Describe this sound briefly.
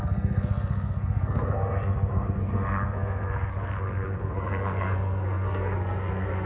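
Light helicopter flying overhead: a rapid, steady rotor beat over a low engine drone, slowly growing fainter as it moves away.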